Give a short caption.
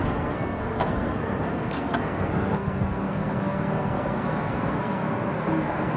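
Road traffic on a city street.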